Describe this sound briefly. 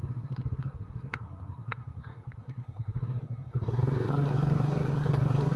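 Motorcycle engine running on the move.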